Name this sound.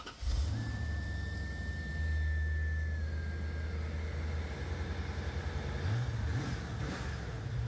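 car engine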